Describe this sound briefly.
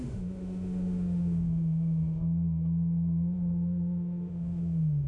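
Kraftwerks-supercharged 2007 Honda Civic Si's four-cylinder engine, heard from inside the cabin while driven hard. Its note climbs steadily.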